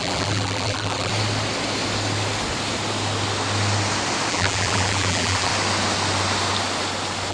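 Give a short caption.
Mountain river (the Sill) rushing over stones and rocks: a steady wash of flowing-water noise.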